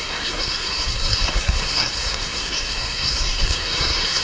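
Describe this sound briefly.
Ducks quacking in three short bouts.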